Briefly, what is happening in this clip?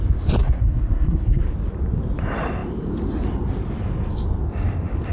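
Outdoor ambience of steady, high-pitched insect chirring.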